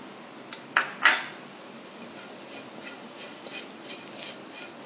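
Perforated metal spatula scraping and clinking against a metal wok while a dry onion-and-spice fry is stirred. Two sharper clinks about a second in, then lighter, irregular scraping.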